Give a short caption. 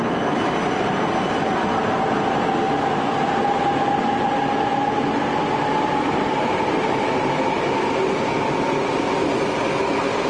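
E4 series double-decker Shinkansen cars rolling slowly along a station platform: a steady rumble of wheels and running gear with a faint motor whine that edges up in pitch.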